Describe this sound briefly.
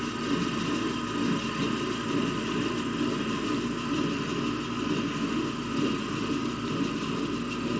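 Farm tractor's engine running steadily under load as it pulls a small square baler through windrowed hay.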